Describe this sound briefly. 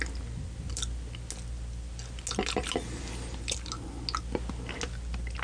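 Small plastic spoon stirring and scraping a Popin Cookin mixture in its plastic tray.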